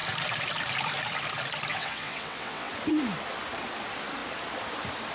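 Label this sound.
stream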